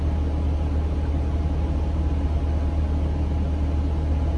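Steady hum of a small electric desk fan: an unbroken low drone with a faint steady whine and an even rush of air above it.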